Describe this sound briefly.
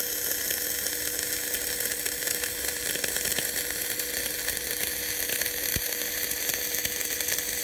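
MIG/MAG welding arc laying a bead on steel channel: a steady crackling hiss.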